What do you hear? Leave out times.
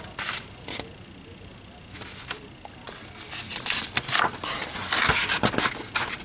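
Pages of a thick instruction booklet, printed on paper like construction paper, being turned by hand: a series of short paper rustles and flaps.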